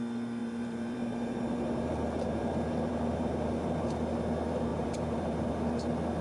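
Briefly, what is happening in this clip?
Steady hum of a running outdoor air-conditioning unit.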